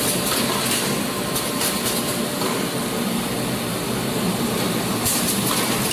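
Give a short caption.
Automated paint roller finishing line running.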